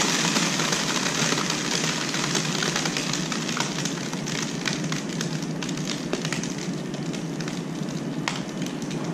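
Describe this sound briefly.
Liquid nitrogen boiling off in a shallow tray.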